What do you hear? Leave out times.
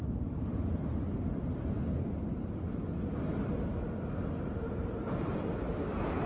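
Metro train approaching the station through the tunnel: a low rumble that grows.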